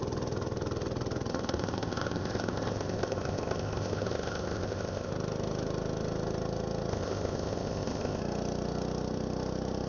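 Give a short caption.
Monster Moto 105 mini bike's small single-cylinder four-stroke engine running steadily.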